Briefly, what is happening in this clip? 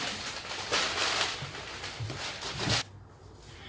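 Crumpled brown packing paper rustling as gloved hands dig through it in a cardboard box.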